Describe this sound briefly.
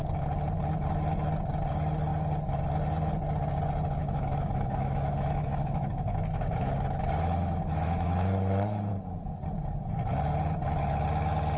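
Billy Boat PRT axle-back exhaust on a C6 Corvette Grand Sport's supercharged 6.2-litre LS3 V8, heard right at the quad tips while driving: a steady deep exhaust note.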